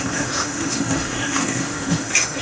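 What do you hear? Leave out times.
Kitchen faucet running a thin stream into a stainless steel sink as sweet peppers are rinsed under it, with a few light knocks and splashes.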